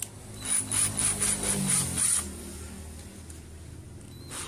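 Keyless chuck of a Mollar CDID20500 cordless drill twisted by hand to open the jaws for a bit, about seven quick turns within a second and a half, each a short gritty rub, with one more brief rub near the end.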